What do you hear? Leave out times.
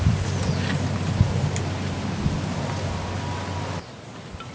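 A few light clicks and knocks from a plastic bottle, cap and pump sprayer being handled while a pesticide concentrate is measured out, over a steady low hum.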